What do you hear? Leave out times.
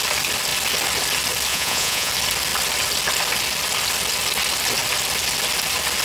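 Floured pork chops deep-frying in hot oil (about 375°F) in a Proctor Silex electric deep fryer: a steady sizzle of bubbling oil.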